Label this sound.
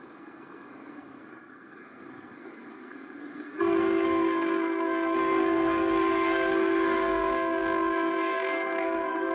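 train horn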